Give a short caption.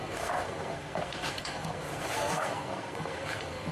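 Chopped spring onions dropped by hand into beaten egg in a glass bowl: a few soft, scattered rustles and light taps.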